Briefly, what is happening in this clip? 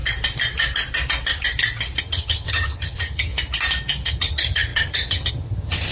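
Metal fork beating egg mixture in a ceramic plate.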